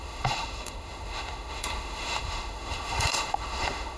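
Scattered snaps, crackles and knocks of footsteps through undergrowth and leaf litter, a few sharp cracks with the loudest cluster a little after three seconds in.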